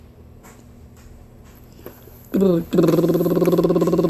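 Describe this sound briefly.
A voice holding long, steady, low hummed notes, wordless.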